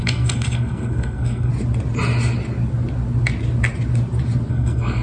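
Small plastic clicks and handling rattles as the cover is fitted back onto a Volkswagen flip key fob, with a sharper click near the end.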